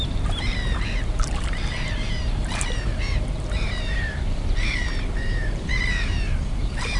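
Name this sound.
bird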